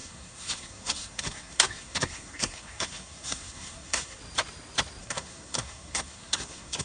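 A hand tool striking and digging into packed earth at the base of a sapling, in sharp knocks about two a second, unevenly spaced, over a steady high hiss.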